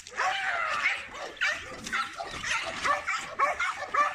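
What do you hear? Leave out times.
Several guard dogs barking rapidly and without pause, overlapping one another, in the aggressive barking of dogs being provoked by a decoy during protection training.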